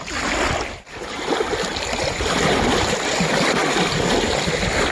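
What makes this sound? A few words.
waves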